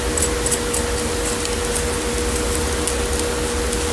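Metal tweezers picking through a succulent's root ball and gritty potting soil: scattered faint light clicks and scratches over a steady background hum.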